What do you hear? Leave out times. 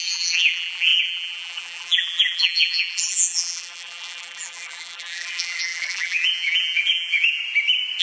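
Birdsong: chirps and quick rising, stepped trilling phrases.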